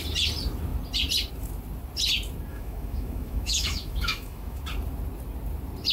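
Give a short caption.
Eurasian tree sparrows chirping: many short, high chirps, some single and some in quick runs.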